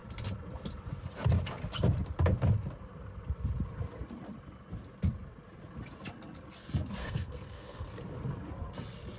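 A cluster of sharp knocks and clunks on a fishing boat's deck, then two separate bursts of hissing spray, each lasting about a second or more.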